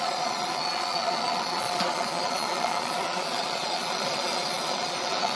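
Hand-held gas torch burning steadily, its flame played onto a block of aluminium: a continuous hissing roar with a faint, thin high whistle in it.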